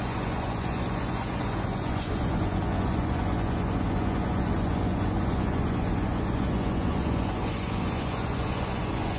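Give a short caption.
Wood-cutting machine shredding kikar (acacia) branches: a steady engine-like drone under a continuous rushing noise, running without a break as the branches are fed in and chopped into chips that are blown out onto a heap.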